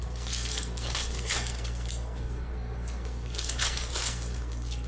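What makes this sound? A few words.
card pack wrapper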